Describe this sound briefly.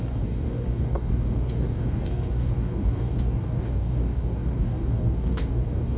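Steady low rumble inside a Taiwan High Speed Rail passenger car as the train runs, with a few faint clicks and creaks from the cabin.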